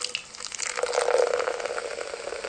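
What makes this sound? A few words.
pouring liquid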